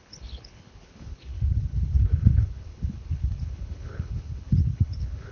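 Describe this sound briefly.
Outdoor ambience in open grassland.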